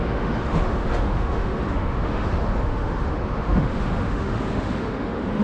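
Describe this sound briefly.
City street traffic noise heard while riding a bicycle, a steady wash of passing vehicles with a heavy, uneven low rumble and a few faint clicks.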